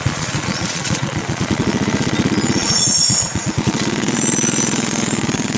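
A small engine running with a rapid, even pulsing beat. It dips briefly a little before four seconds in, then picks up again louder.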